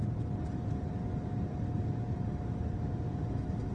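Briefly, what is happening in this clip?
Boeing 787-9 cabin noise heard inside the cabin during the climb after takeoff: steady airflow and GEnx-1B turbofan engine noise, a deep even rumble with a thin steady whine on top.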